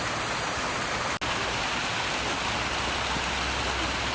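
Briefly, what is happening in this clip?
Steady rush of water from a small waterfall spilling into a rock pool.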